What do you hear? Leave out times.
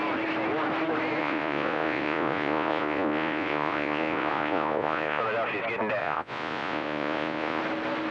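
CB radio speaker receiving distant skip stations on a crowded channel: several weak voices talk over one another through static, with steady whistling tones underneath.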